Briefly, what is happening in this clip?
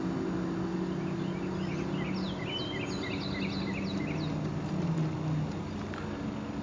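Songbirds chirping and trilling again and again over a steady low motor drone.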